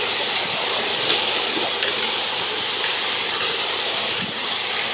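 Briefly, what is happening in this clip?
Outdoor ambience.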